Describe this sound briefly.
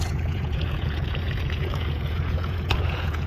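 Steady low engine drone, like a motor running at idle, with a few faint clicks over it.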